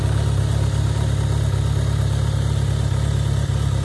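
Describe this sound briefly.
Kawasaki ZRX1200 DAEG's inline-four engine idling steadily through an aftermarket PMC megaphone exhaust, an even low note with no revving.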